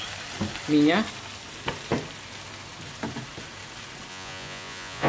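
Seafood and noodles frying in a pan, a steady sizzle, with a few sharp knocks spread through it.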